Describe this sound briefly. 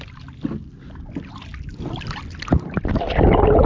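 Light paddle splashes and drips from a canoe.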